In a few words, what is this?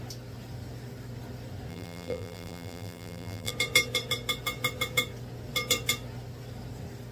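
spoon on glass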